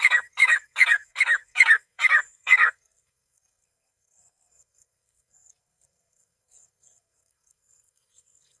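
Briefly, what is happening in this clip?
Grey francolin calling.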